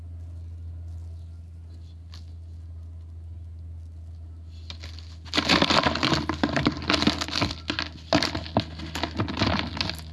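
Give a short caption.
A dry, grey powdery block crumbled and crushed between bare hands into a plastic tub.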